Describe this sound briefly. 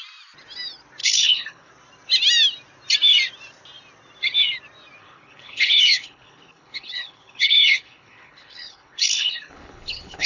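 Fulvous whistling ducks giving high, squeaky whistled calls.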